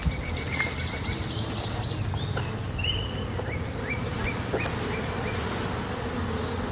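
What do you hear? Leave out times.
Honeybees buzzing steadily around an opened package of bees, with a few light clicks from a hive tool prying the queen cage loose.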